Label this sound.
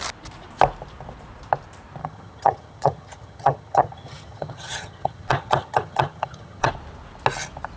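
cleaver chopping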